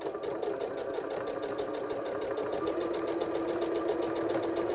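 Janome electric sewing machine running steadily, its motor hum under a quick, even ticking of the needle as it stitches a binding down through the quilt layers.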